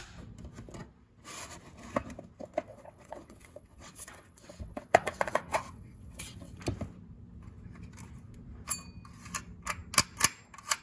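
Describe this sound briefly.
Handling clicks and knocks from a vintage Imperial 127 Reflex plastic box camera as it is turned over and its back is opened.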